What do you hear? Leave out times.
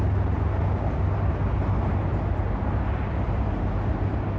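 Steady rumble of distant road traffic.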